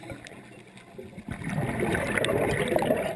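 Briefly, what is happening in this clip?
Scuba divers breathing through their regulators underwater.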